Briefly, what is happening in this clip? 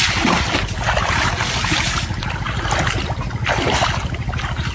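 Water splashing and sloshing in irregular surges as people wade chest-deep through a muddy pond, over a steady low rumble.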